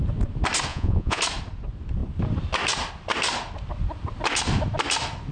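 Nail gun firing six times, in three pairs about two-thirds of a second apart, driving nails through a wooden trim board into the barn's door framing. Wind rumbles on the microphone at first.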